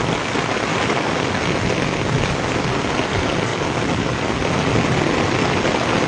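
Heavy rain pouring steadily onto a flat concrete rooftop and the buildings around, a dense even hiss of falling and splashing rain.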